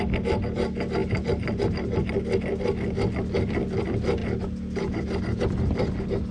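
Hatchet blade shaving and scraping a wooden stick while it is carved into a fish beater: a quick, continuous run of rasping strokes of steel on wood.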